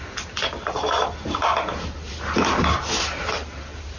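Light clicks and short scrapes of a small cosmetic cream jar being handled and its screw lid twisted open, scattered over about three seconds.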